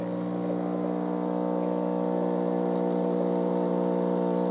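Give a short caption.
Farberware 20-bar espresso maker's vibration pump starting up and running with a steady hum as it primes, drawing water toward the steam wand before any water comes out.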